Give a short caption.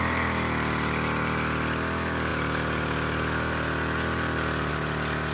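Small engine of a knapsack power sprayer running steadily at working speed while spraying.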